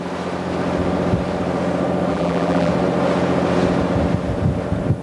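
A small fishing boat's diesel engine running steadily under way, a low even drone, with wind buffeting the microphone and the rush of the sea along the hull.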